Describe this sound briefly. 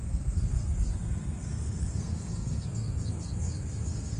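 Evening outdoor ambience: insects chirping in fast, pulsing trills high in pitch, over a steady low rumble, with a few faint bird calls.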